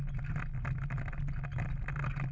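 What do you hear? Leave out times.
Pickup truck's engine running steadily while driving over a rough dirt track, heard from the open load bed. Frequent irregular knocks and rattles come from the truck jolting.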